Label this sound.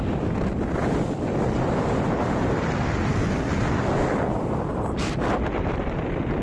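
wind noise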